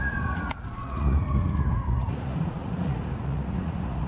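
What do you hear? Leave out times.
Fire engine sirens wailing as they approach.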